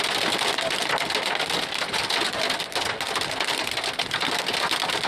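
Hailstones pelting a car's roof and windshield, heard from inside the cabin: a dense, rapid clatter of hard impacts.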